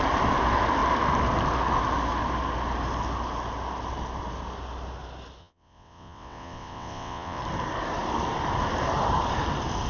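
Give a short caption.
Steady wind and wet-road tyre noise from riding a bicycle in the rain, picked up by a helmet camera.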